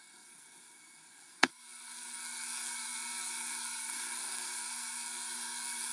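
A single sharp click, then a small electric motor starts up and runs with a steady hum and hiss, a few fixed tones sitting over the hiss.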